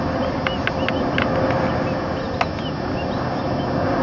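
Steady whirring hum of a large flock of ducks in flight, with faint short chirping calls and a few sharp clicks, most of them about a second in.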